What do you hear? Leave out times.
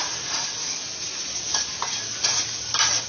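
Spatula stirring chopped okra in a stainless steel pan: a series of short scrapes and knocks against the pan at an uneven pace, fairly faint.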